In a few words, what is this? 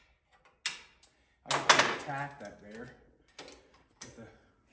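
hammer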